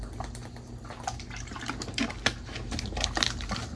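A person taking a drink: faint scattered clicks and small liquid sounds from handling the drink and sipping, with one louder click about two and a half seconds in.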